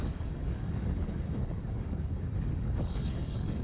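Wind buffeting the microphone over the steady low rumble of a motorbike riding through city traffic.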